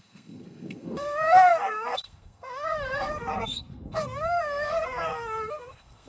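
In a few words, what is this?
dog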